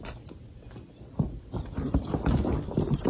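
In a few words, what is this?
horse hooves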